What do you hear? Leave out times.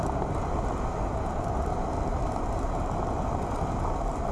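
Motorcycle engine running steadily under way, with steady road and wind noise.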